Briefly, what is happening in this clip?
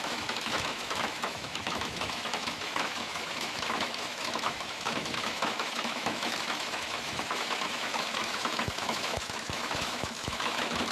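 Heavy rain mixed with small hailstones pelting a terracotta tiled roof: a dense, steady hiss of countless tiny impacts.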